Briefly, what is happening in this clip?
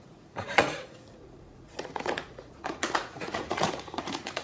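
Paper sugar bag being handled and opened, a long run of irregular crinkling and crackling with a few sharp knocks.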